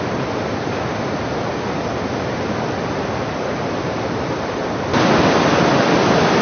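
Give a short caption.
White water rushing over rocks, a steady rushing noise.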